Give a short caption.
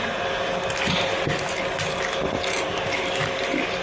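Fork clinking and scraping on a ceramic plate while cutting into a fried samosa: a few light, scattered clicks, with a faint steady hum underneath.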